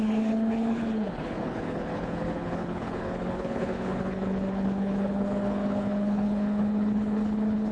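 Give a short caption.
Proton Satria Neo's four-cylinder engine heard from inside the cabin, revving hard on track.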